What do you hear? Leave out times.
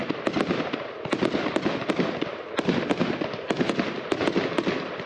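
An 81-shot, 1,000-gram consumer fireworks cake firing.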